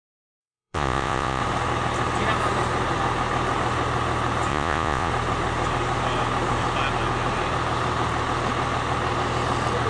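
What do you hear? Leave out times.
A vehicle engine idling steadily close by.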